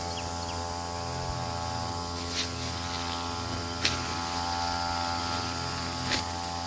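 A steady hum held at one constant pitch, with a few faint clicks.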